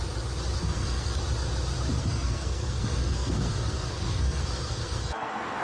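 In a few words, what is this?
traffic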